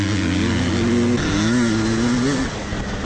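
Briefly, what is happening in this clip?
KTM dirt bike engine under hard riding, revving up and dropping back again and again as it accelerates and shifts gear.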